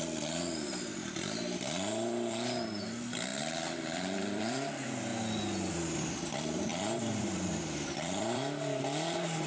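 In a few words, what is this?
car engine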